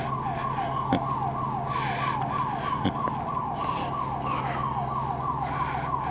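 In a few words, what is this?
security alarm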